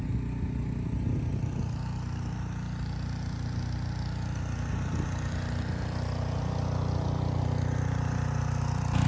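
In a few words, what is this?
engine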